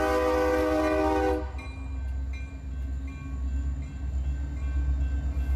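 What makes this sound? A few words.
train horn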